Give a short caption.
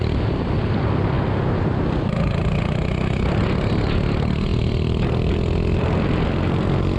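Minibike engine running steadily while being ridden.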